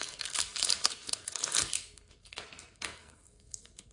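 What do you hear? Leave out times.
Soft clay being squeezed, stretched and pulled apart by hand, giving a dense crackle of small clicks in two long spells with a quiet pause between.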